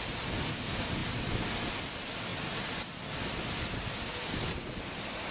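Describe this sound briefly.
Strong, gusting thunderstorm wind and heavy rain, with the wind buffeting the microphone in an uneven low rumble.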